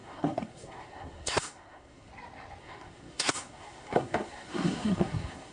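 A string of short, irregular knocks and clicks of workshop handling on a workbench: two crisp clicks, then a busier cluster of knocks near the end.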